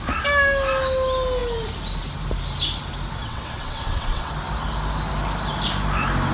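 Domestic cat giving one long meow about half a second in, held fairly level and dropping slightly in pitch as it ends.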